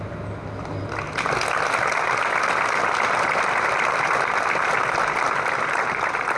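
Audience applauding, breaking out about a second in after the orchestra's last note has died away, and fading out near the end.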